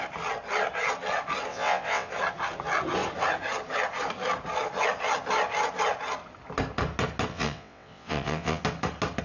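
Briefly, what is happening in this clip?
A slotted metal spoon scraping and stirring thick carrot halwa against the bottom and sides of a non-stick saucepan in quick, rhythmic strokes, as the halwa is roasted (bhunai) in ghee and kept from catching on the bottom.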